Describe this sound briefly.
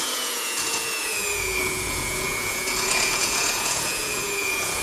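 Electric mixer motor running as it beats cookie dough in a bowl.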